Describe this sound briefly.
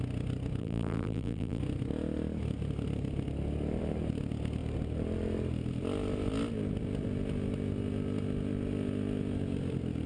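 2002 Honda XR400's single-cylinder four-stroke engine running hard as the dirt bike is ridden along a dirt trail, its pitch rising and falling several times as the throttle is worked. Occasional knocks and clatter are heard over the engine.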